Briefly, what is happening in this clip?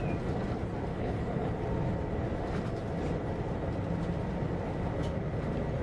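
Scania K94UB bus with its 9-litre six-cylinder Scania DC9 diesel running steadily, heard from inside the cabin. A steady high whine runs through it, with occasional clicks and rattles.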